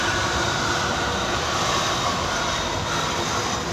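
Modern low-floor tram of Alexandria's Ramleh line approaching along the track, a steady rolling noise of its wheels on the rails.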